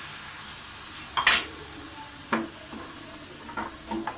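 Grated bottle gourd sizzling steadily in a hot metal pan. One brief loud clatter comes about one and a half seconds in, then a wooden spatula scrapes and stirs the pan in several short strokes near the end.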